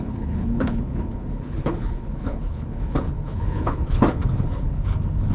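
Irregular knocks and clacks, about ten spread over several seconds, over a steady low rumble.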